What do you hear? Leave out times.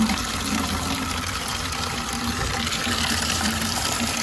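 Evapo-Rust rust remover draining in a steady stream out of the 1952 Dodge M37 engine block, pouring and splashing into a paint-filter funnel over a bucket.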